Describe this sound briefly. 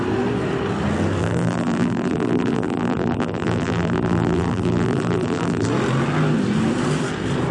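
A pack of BriSCA F1 stock cars' big V8 engines racing round the oval, several engine notes overlapping and constantly rising and falling as the drivers rev along the straights and lift for the bends.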